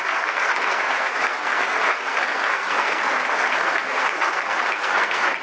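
A crowd of people applauding steadily.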